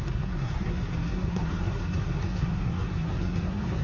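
Bus engine running, heard from inside the passenger cabin as a steady low rumble, with faint light clicks several times a second.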